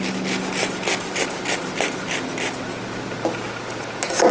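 Yarn being drawn through the fingers: a run of soft, quick rustling strokes about three a second, then a louder short clatter near the end.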